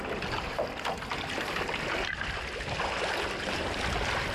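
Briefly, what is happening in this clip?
Water splashing and rushing along a one-person outrigger canoe's hull as a single-blade paddle dips in stroke after stroke, with wind on the microphone. A faint low hum comes and goes.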